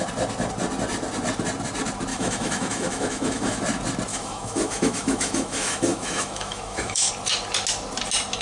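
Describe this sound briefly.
Pastel pencil scratching and rubbing on pastel paper in many quick short strokes.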